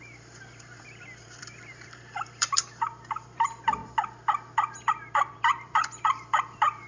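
Wild turkey calling: a long series of evenly spaced, yelp-like notes, about three a second, starting about two seconds in. It is played back through a laptop speaker.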